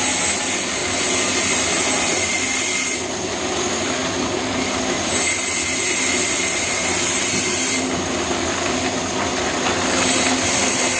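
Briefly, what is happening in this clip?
Electric drum concrete mixer running steadily, its drum turning on the ring gear.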